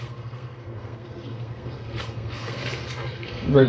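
Plastic sleeves and comic books rustling and crinkling as they are handled, loudest a little past the middle, over a steady low hum.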